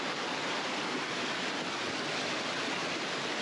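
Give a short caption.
Waterfall rushing loudly and steadily, a dense even roar of falling water.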